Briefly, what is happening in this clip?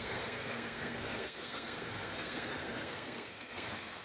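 Double-stack intermodal container freight train passing close by: steel wheels running loudly on the rails with high-pitched wheel squeal and some clickety-clack over the rail joints.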